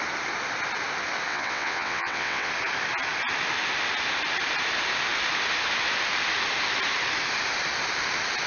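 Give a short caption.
Steady roar of tsunami surf and rushing seawater surging over the reef and flooded shore.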